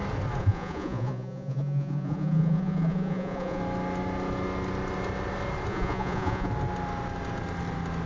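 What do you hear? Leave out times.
Porsche Cayman S flat-six through an AWE Tuning stainless catback exhaust, heard from inside the car under acceleration.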